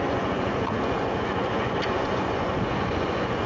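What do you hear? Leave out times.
Motorcycle engine running steadily while the bike is ridden along a road, with road and wind noise mixed in.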